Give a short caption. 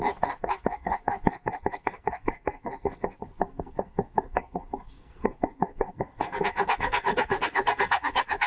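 Ballpoint pen hatching on paper: rapid, repeated back-and-forth scratching strokes.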